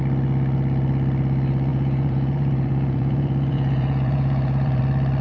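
Wooden fishing boat's engine running steadily: a low, even drone with a fast regular chugging pulse.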